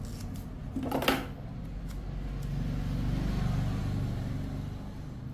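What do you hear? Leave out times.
Hands handling a clear plastic cup, tape and scissors.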